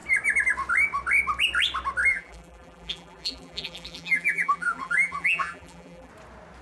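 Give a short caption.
White-rumped shama singing. It gives a few short whistled notes.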